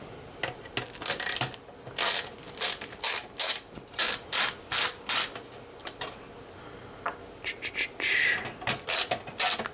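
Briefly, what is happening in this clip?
Hand screwdriver with a T10 Torx bit backing small screws out of the radio's sheet-metal CD-player frame.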